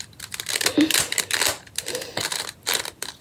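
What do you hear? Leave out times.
Layers of a stiff, unbranded plastic 3x3 Rubik's cube being twisted by hand.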